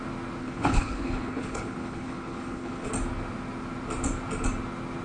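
A few soft computer-mouse clicks, spread irregularly over several seconds, over a faint steady electrical hum in a near-silent room.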